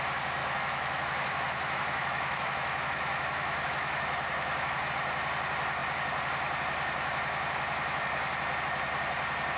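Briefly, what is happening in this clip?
Harley-Davidson Milwaukee-Eight 107 V-twin engine of a 2018 Street Bob idling steadily.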